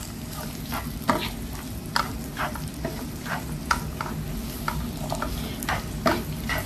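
Chopped onions, ginger and green chillies sizzling in hot oil in a frying pan, stirred with a spatula that scrapes and taps against the pan again and again, about once or twice a second, over a steady sizzle.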